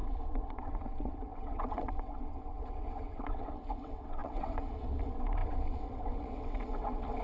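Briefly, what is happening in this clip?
Motorboat running at speed, heard from a camera mounted low on the side of the hull: a steady engine drone with wind rumbling on the microphone and water rushing past.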